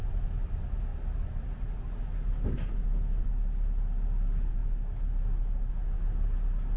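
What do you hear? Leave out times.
Bus engine running with a steady deep rumble.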